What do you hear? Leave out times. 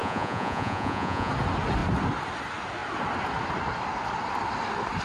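Steady road traffic noise from cars passing on the parallel bridge.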